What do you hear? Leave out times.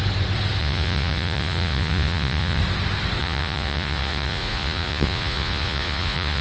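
Wind buffeting the microphone.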